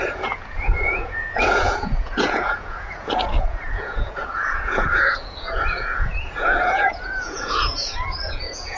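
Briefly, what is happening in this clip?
Birds calling: a scattered series of short calls with no steady rhythm, over a low rumble.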